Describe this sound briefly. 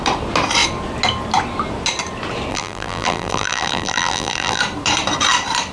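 Glass stirring rod clinking and scraping against the sides and bottom of a glass bowl of liquid, stirred to break up a lump that will not dissolve.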